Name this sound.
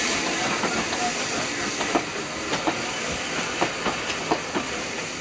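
steam locomotive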